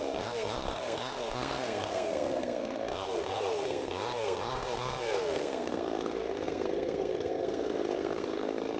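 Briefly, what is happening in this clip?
Chainsaw running throughout at high revs. Several times its note falls away and climbs back, as the engine is loaded by cutting through branches.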